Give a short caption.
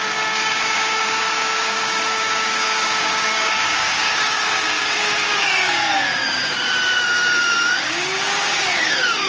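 Corded electric drill with a hole saw running at speed with a steady whine.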